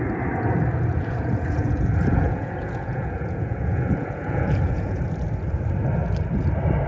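Water rushing and gurgling along the hull of a rowboat under oars, with wind buffeting the microphone. The rumbling noise swells and eases every couple of seconds.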